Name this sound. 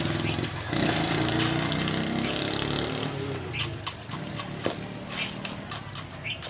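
trowel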